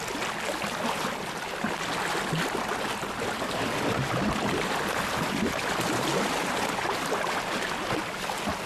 Hengam Island, Hormozgan Province, Unnamed Road, Iran - The sea is Rising in Hengam island
It was full moon night in a remote area in Hengam Island. The sea was rising because of the tide.
شهرستان قشم, استان هرمزگان, ایران, 13 December 2019, ~22:00